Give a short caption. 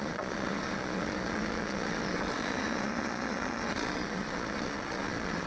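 Johnson 90 hp V4 outboard motor running steadily as the small boat motors over choppy water, under a steady hiss of wind and water.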